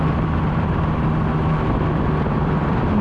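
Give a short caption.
Mosquito XE285 ultralight helicopter's engine and rotor running steadily, heard from inside the cockpit, during the low approach to a grass strip.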